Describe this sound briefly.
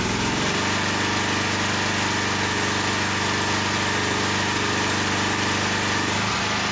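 Honda EM4500S semi-silent generator with a single-cylinder GX390 petrol engine.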